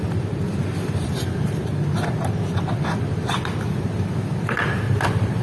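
Small white cardboard camera box being slid open by hand: faint scraping and rubbing of card against card, with a few light clicks and taps near the end, the sharpest about four and a half seconds in.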